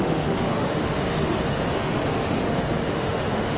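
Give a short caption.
Crickets trilling steadily over the wash of ocean surf.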